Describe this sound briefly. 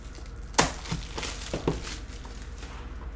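Cardboard trading-card box and its plastic card packaging being handled and opened.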